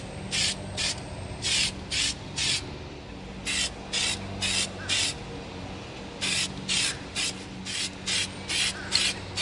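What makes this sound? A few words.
spray can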